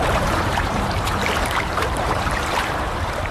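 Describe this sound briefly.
Sea water gently lapping and trickling.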